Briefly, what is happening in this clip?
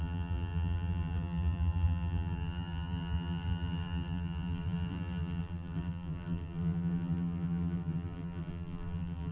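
AeroQuad quadrotor's electric motors and propellers buzzing steadily, heard from the craft itself in flight.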